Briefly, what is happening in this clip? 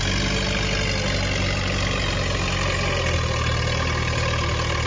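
Antique farm tractor engine working hard under load.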